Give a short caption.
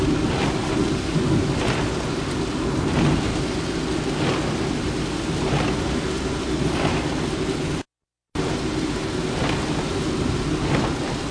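Steady low rumble of tyre, wind and engine noise inside a car's cabin as it drives on a wet road in rain, with rain hitting the windshield and the wipers sweeping.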